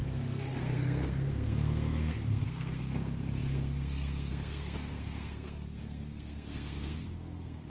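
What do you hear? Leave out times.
A vehicle engine idling steadily.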